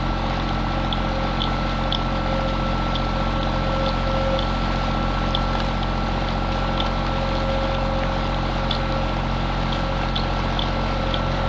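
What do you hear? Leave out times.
Compact diesel tractor engine running steadily while pulling a small row planter through tilled soil.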